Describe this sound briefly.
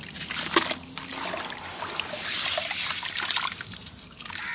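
Hands crumbling and squeezing lumps of dry sand-cement under muddy water in a tub.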